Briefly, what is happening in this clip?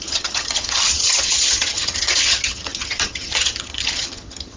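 Trading-card pack wrappers crinkling and cards being handled: an irregular rustling with sharper crackles scattered throughout.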